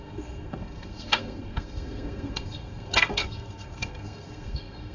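A few light clicks and taps, with a short cluster of them about three seconds in, over a steady low hum.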